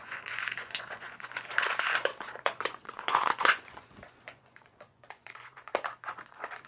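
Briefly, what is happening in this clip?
Stiff plastic toy packaging crinkling and crackling as it is handled and pulled apart by hand to free a figure, in irregular bursts of small clicks and snaps.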